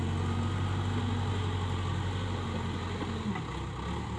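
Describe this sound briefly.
Case 580K backhoe loader's diesel engine running and revving up and down repeatedly as the machine moves and pushes soil with its front bucket. Sharp metallic clanks come a few times.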